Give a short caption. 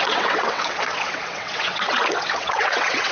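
Kayak being paddled: paddle blades dipping and splashing, with water trickling and dripping in a busy, irregular patter of small splashes.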